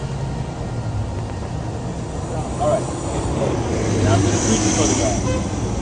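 City street traffic at an intersection: vehicle engines running with a steady low hum, distant voices, and a brief hiss about four and a half seconds in.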